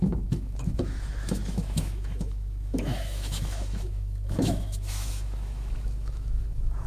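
Handling noise in an aluminium boat: scattered knocks and clicks, rustling of clothing and a louder knock a little past halfway, as a freshly caught fish is handled, over a steady low hum.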